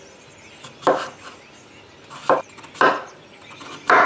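Kitchen knife cutting peeled raw potatoes into chunks on a wooden cutting board: four chopping strokes at uneven intervals, each ending in a knock on the board.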